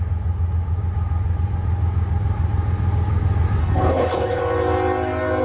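CSX diesel freight locomotive approaching with a steady low rumble. About three and a half seconds in, its air horn sounds a held multi-note chord that is still going at the end.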